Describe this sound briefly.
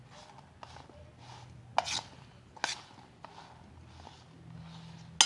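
Metal slotted spoon scraping and clinking against a steel plate while tossing amla pieces with spice powders: scattered sharp scrapes and taps.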